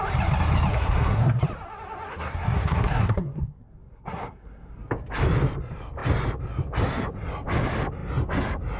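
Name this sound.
car engine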